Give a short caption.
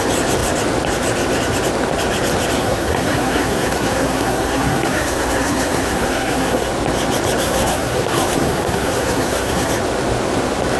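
Apple Pencil tip tapping and sliding on an iPad's glass screen while colouring.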